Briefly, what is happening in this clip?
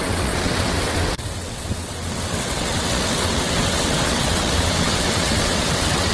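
A waterfall and the mountain stream below it rushing steadily, a dense wash of water noise.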